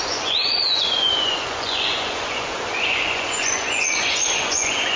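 Birds calling over a steady faint hiss of outdoor ambience. A clear slurred whistle rises and then falls about half a second in, and a busier run of chirps follows from about three seconds on.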